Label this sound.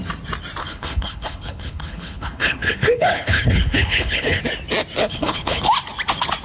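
laughter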